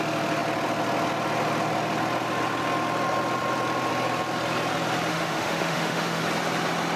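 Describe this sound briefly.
New Holland tractor's diesel engine running steadily at an even speed, heard close to the open engine bay.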